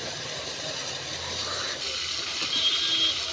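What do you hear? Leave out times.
A metal spatula stirring and knocking against a metal wok.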